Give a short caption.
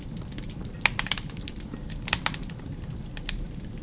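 Wood fire burning in a fireplace: irregular crackles and pops from the burning logs over a steady low rumble of the flames.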